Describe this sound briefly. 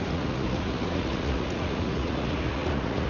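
Steady rush of water pouring through a dam spillway's open gates and churning below it.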